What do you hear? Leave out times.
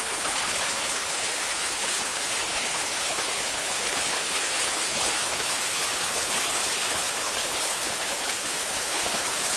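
Steady rush of water falling in a continuous sheet down the granite walls of the 9/11 Memorial reflecting pool into the basin.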